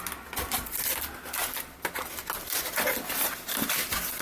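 A small cardboard box being opened by hand: its flaps scrape and snap in irregular clicks and rustles.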